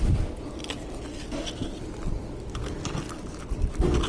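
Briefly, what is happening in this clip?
Boning knife cutting through raw beef and muscle being pulled and torn away from a beef round, with scattered short clicks and a few low thumps.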